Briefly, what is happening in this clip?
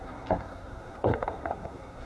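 Handling noise from a fishing rod, reel and line worked close to the microphone: a scatter of short knocks and clatters.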